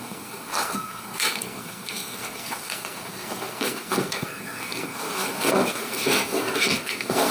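Handling sounds as a stylus is taken out of a small cardboard box: scattered light clicks and taps, one sharp click about a second in, and a stretch of rustling and scraping in the second half.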